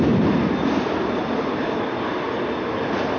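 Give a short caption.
Steady noisy din of an indoor batting cage.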